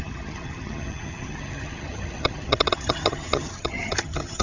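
Low rumbling wind noise on the microphone beside a river. About halfway through, an irregular run of sharp clicks and crunches begins, several a second, as the fish is brought in to the gravel shore.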